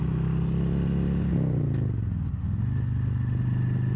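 Harley-Davidson Street Glide Special's Milwaukee-Eight 114 V-twin running at road speed. About one and a half seconds in, its note falls over about a second and then settles steady at lower revs.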